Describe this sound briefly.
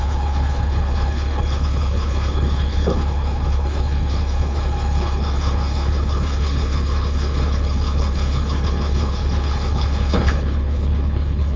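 1999 GMC C6500 medium-duty truck's engine idling steadily with a low hum.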